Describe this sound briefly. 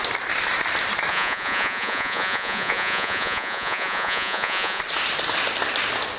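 Audience applauding.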